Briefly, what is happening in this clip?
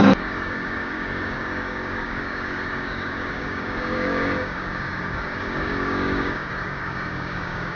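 A loud vehicle engine revving hard and accelerating.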